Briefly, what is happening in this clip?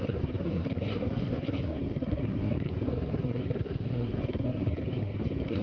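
KTM 350 EXC-F dirt bike's single-cylinder four-stroke engine running steadily under throttle, with a few brief knocks from the bike over rough ground.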